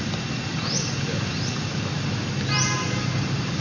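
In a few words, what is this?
bird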